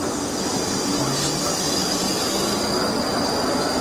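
South West Trains electric multiple unit rolling slowly past the platform: steady wheel and running noise with a thin, high-pitched wheel squeal and a low hum from the traction motors.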